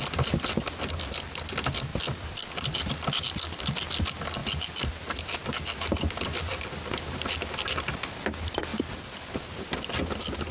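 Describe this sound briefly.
Hand tools working on car suspension hardware.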